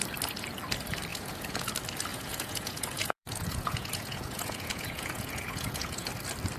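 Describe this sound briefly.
Thin stream of water running from a public fountain's tap and splashing steadily into the basin below, a continuous trickle.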